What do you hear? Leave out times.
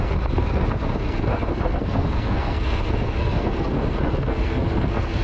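Motorcycle engine running steadily while riding, with wind noise on the microphone.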